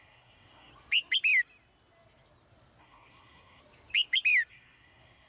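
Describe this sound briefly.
Female red-whiskered bulbul calling.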